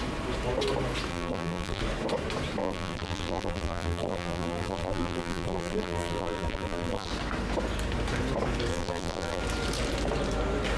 *Listen with headphones for best acoustic results.
A short acoustic documentation of tones of spaces at Hauptbahnhof Weimar (Main Station of Weimar)
First 35 seconds: ambience outside, 36 to 2:25: ambience inside hall, 2:26 to end: ambience of platform 3.
Recording and monitoring gear: Zoom F4 Field Recorder, LOM MikroUsi Pro, Beyerdynamic DT 770 PRO/ DT 1990 PRO.